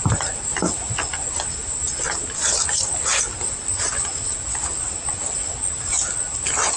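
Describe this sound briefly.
Scattered faint ticks and taps of raindrops dripping from wet trees after rain, over a steady high drone of insects.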